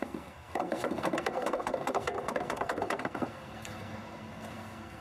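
Rapid light tapping with a tool on the Volkswagen Super Beetle's starter, about ten sharp metal taps a second for nearly three seconds. This is an attempt to free a starter that will not crank the engine.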